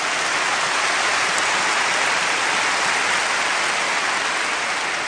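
Crowd applauding, swelling over the first second or two and slowly dying away near the end.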